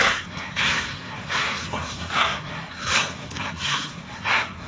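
Pit bull vocalizing in a steady run of short, breathy sounds, about one every three-quarters of a second.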